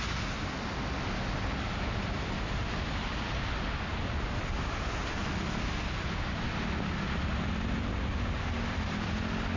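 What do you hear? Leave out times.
Heavy rain falling steadily, with cars passing on the wet road.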